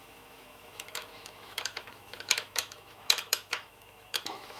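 Open-ended spanner clicking and tapping on the lock nut under the brake lever's pivot bolt as it is tightened: a run of sharp, irregular metal clicks.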